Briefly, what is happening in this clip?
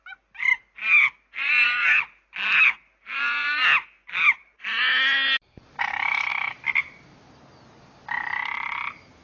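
A run of animal sounds. First a rapid, steady, high buzz.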